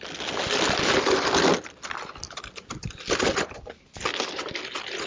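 Plastic-wrapped cases of bottled water crinkling and crackling as they are lifted off a stack and set on a shopping cart's bottom rack, in three spells with a few light knocks.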